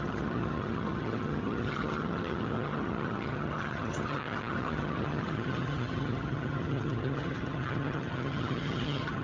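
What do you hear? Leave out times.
A steady low hum over a bed of background noise, with a few faint soft clicks.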